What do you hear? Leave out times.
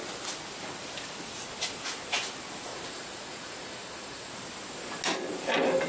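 Belt pulley shift lever and linkage on an Allis-Chalmers tractor being worked by hand, with the engine off.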